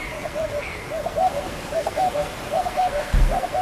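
A bird calling in short, low hooting coos repeated about twice a second, with a couple of faint higher chirps in the first second. Two dull low thumps near the end.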